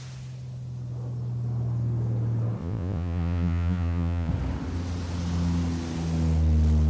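Surf or wind hiss under a low motor hum. The hum grows louder, drops in pitch about two and a half seconds in, and is loudest near the end.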